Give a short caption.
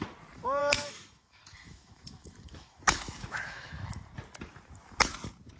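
A short shouted call.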